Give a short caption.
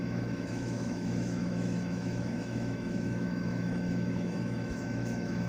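Steady low mechanical hum with a thin high whine over a light hiss, unchanging throughout, with a few faint light ticks.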